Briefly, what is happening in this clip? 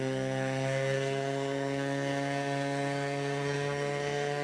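Portable fire-pump engine running steadily.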